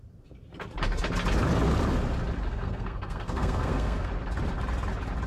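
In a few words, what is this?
airplane engine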